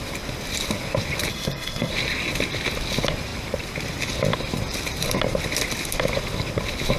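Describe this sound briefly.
Footsteps crunching through dry grass and brush, with stems rustling against legs.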